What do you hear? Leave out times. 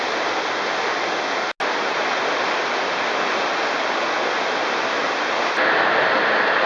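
Waterfall pouring into a rock pool: a steady rush of falling water.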